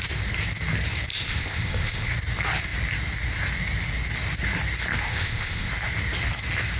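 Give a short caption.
Crickets in the lizard tanks chirping faintly.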